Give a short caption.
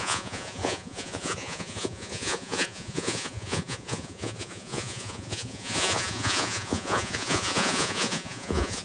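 Cotton Ankara fabric rustling and crinkling as it is handled, with brief tearing as a cut-out flower motif is pulled free of the cloth.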